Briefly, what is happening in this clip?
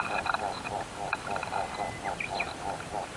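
Close-miked quail stink bugs (Aelia fieberi), a mating pair with a rival male, on a grass ear: a fast, even pulsing with scattered sharp clicks.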